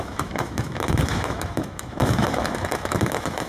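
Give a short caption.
Dense blank gunfire: rapid machine-gun bursts and crackling rifle shots throughout, with a few deeper booms.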